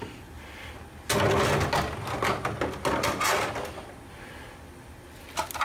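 Clear plastic packaging rustling and crinkling as it is handled, as an action figure is worked out of its bag. The noise comes in a burst about one and a half seconds in that lasts a couple of seconds, and returns briefly near the end.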